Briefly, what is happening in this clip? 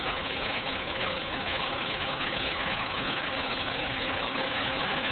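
Steady electrical hiss with a hum of several steady tones, the recording noise of a sewer scope camera system with nothing else sounding.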